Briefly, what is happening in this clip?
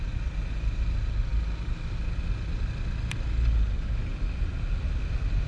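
Motorcycle engine running steadily under way, heard from the rider's seat as a deep, continuous rumble.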